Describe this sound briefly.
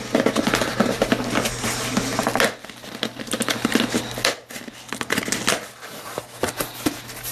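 Cardboard shipping box being opened by hand: packing tape tearing and cardboard flaps rustling and pulled back.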